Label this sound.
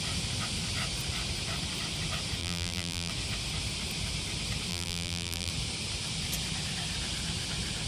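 vehicle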